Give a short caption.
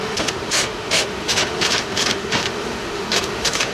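Honeybees humming steadily around an open wooden hive, with runs of quick, sharp clicks and taps from handling the hive box, frame and newspaper sheet.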